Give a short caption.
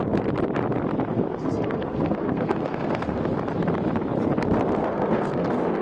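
Wind buffeting the microphone.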